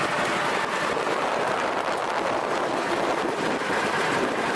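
Outrigger boat under way with its engine running steadily, mixed with wind buffeting the microphone.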